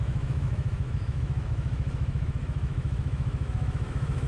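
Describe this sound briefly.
Yamaha Aerox scooter's single-cylinder engine idling steadily while stopped, a constant low rumble.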